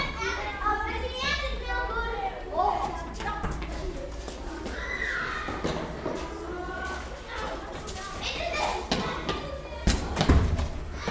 Court-St.-Étienne, Belgique - La cour de récréation
Children playing in a school. It's the "college St-Etienne" and they are playing something like football.